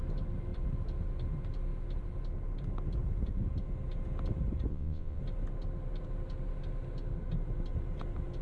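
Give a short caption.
Heavy rigid truck's diesel engine running with a steady low rumble and a steady whine.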